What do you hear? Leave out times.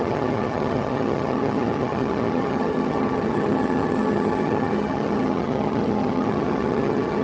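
Kubota M4 tractor's diesel engine running steadily while the front loader raises a heavy rotary tiller on pallet forks.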